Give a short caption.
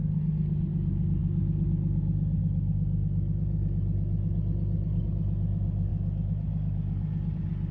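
Holden 202 straight-six engine idling steadily.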